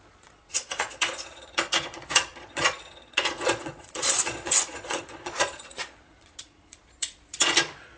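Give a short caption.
Socket ratchet wrench clicking in quick runs of strokes as bolts are tightened on a metal mounting bracket, with a couple of short pauses.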